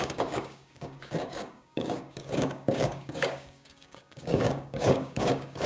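Steel hand scraper raking rotten, crumbling wood out of a decayed section of a timber plank in a series of rough, irregular scraping strokes.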